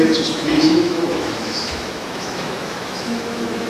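A man's voice ends about a second in, giving way to a soft murmur of the congregation exchanging the greeting of peace. Near the end a single held sung note begins, the start of the chant.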